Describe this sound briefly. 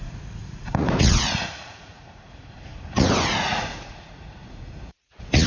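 Diwali sky rockets launching one after another, about a dozen in turn.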